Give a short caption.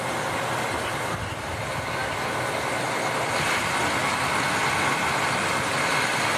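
KiHa 40 diesel railcar running along the line, heard from on board: a steady diesel engine drone mixed with the rumble of the wheels on the rails.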